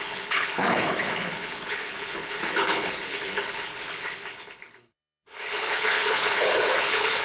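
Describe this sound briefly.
Hot oil sizzling in an aluminium pot.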